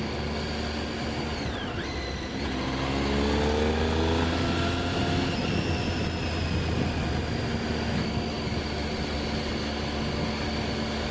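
Triumph Street Triple 675's inline three-cylinder engine under way: its note dips about one and a half seconds in, climbs as the bike accelerates and breaks at a gear change near the middle, then holds steady, over a steady low rumble.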